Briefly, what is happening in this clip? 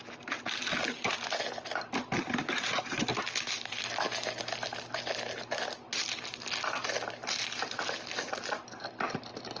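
Paper instant-oatmeal packets crinkling and rustling as they are handled out of their cardboard box and packed into a glass jar, in an irregular run of crackles.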